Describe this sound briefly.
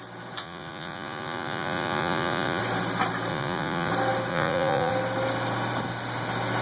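Gehl skid-steer loader's engine running steadily, with short whines as the hydraulics work the grapple claw.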